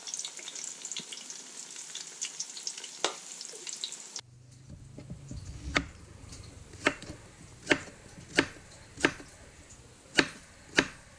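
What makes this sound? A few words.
frying food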